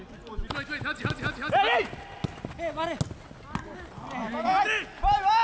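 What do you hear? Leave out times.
Football players shouting and calling to each other on the pitch, with several sharp thuds of a football being kicked.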